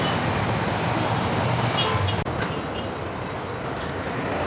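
Street traffic noise: a steady rumble of passing vehicles.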